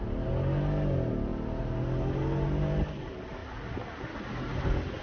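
Mercedes-Benz automatic car heard from inside the cabin, accelerating hard at full throttle from a standstill. The engine note climbs, dips at an upshift about a second in, climbs again, then drops sharply about two and a half seconds in, leaving a lower engine sound under tyre and wind noise.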